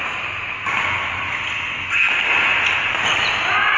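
Badminton rackets striking a shuttlecock during a doubles rally: about three sharp hits, roughly a second apart.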